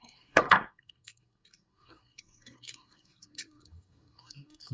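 Two people eating spiced rice by hand: chewing, lip smacks and small wet clicks scattered through. A loud knock comes just under a second in, like a plate set down on the table. A faint steady hum runs underneath.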